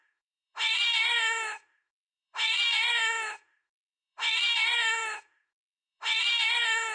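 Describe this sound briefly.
Recorded domestic cat meows played back from a cat-sounds app, one clip after another. First come two long, drawn-out meows.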